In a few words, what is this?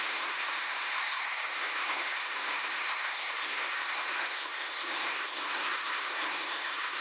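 jigsaw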